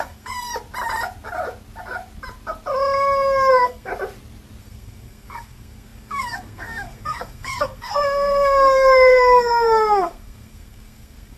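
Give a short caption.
Bulloxer puppy whining: a run of short high yelps.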